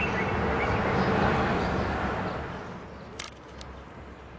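A rushing, traffic-like noise that swells for about a second and a half and then fades, with a few short chirps at the start and a few sharp clicks near the end.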